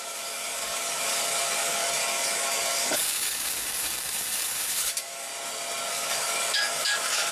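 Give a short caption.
MIG welding on steel box section.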